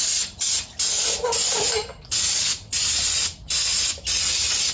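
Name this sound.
spray can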